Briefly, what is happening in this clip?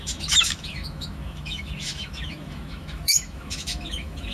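Caged rosy-faced lovebirds calling.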